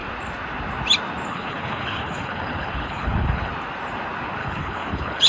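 Small songbirds chirping: two short, sharp high chirps, about half a second in and again near the end, with faint higher twittering between, over a steady outdoor hiss and a brief low rumble in the middle.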